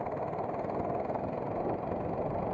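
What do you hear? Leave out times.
A 5 hp minibike engine running steadily under throttle while the bike is ridden along.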